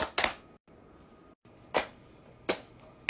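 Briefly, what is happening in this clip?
Silicone pop-it fidget toys being popped in quick runs of sharp pops, with single pops and taps between.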